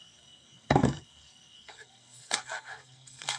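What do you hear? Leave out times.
Kitchen knife chopping on a wooden cutting board.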